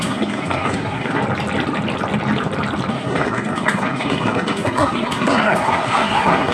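Fish curry simmering in a kadai: a steady bubbling hiss, with a few light scrapes and taps of a spatula in the pan about midway.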